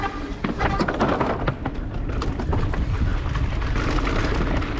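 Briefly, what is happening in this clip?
Wind rushing over the rider-mounted microphone, mixed with the tyre and rattle noise of an Evil Insurgent full-suspension mountain bike descending a dirt bike-park trail.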